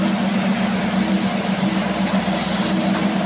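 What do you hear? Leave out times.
Potato chunks frying in hot oil in a steel kadai, a steady sizzle, over a constant low hum.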